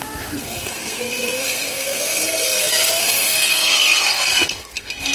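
Zip line trolley running along its line as a child rides it: a whirring hiss with a faint pulley whine that grows steadily louder as it nears, then drops off sharply about four and a half seconds in.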